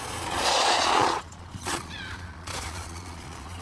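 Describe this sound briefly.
Rear-wheel-drive Team Durango short course RC truck with a 12-turn brushless motor on 2S LiPo running flat out toward the microphone.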